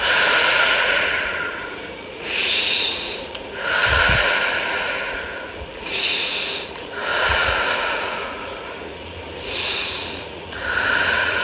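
A woman breathing deeply and slowly through the nose close to the microphone, with a steady rhythm of long inhales and exhales, about seven hissy breaths in all, while she holds a seated yoga twist. Two soft low bumps come about a third and two thirds of the way through.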